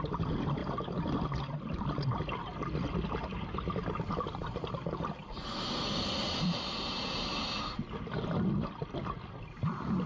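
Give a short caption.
Scuba diver breathing underwater through an open-circuit regulator.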